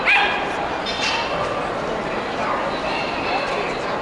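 A dog yipping and whining in two short, high-pitched calls, the first rising sharply about a quarter second in and the second a thin whine about a second in.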